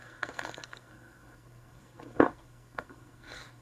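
Light handling noises on a workbench: a few soft clicks and rustles, one sharper click about two and a half seconds in, and a soft rustle near the end, over a faint steady low hum.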